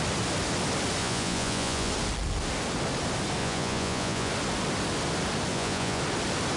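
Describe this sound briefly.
A swollen mountain stream in spate, white water rushing and pouring down over rocks in a loud, steady rush.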